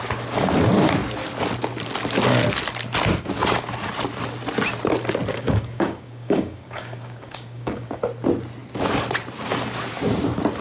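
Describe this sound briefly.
Crinkling and rustling of handled plastic or paper, with many scattered clicks and small knocks, over a steady low hum.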